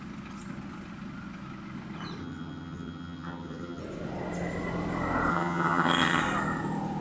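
A motor vehicle's engine runs with a steady low hum, and a swell of road noise builds about halfway through and eases off again, like a vehicle passing by.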